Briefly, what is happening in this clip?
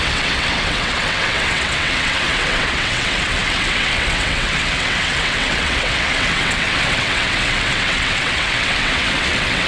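Heavy thunderstorm rain falling steadily, an even hiss.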